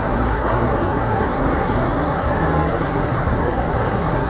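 City street traffic noise: a steady wash of passing cars and running engines, with a low engine hum coming in about halfway through.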